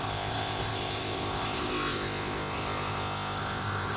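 Yamaha WR250R's single-cylinder four-stroke engine idling steadily, with one short rev about one and a half seconds in that rises and drops back to idle.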